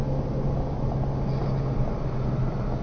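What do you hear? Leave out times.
Steady low rumble of road and engine noise inside a moving 2017 Honda Civic Sport's cabin, with a level engine hum held throughout.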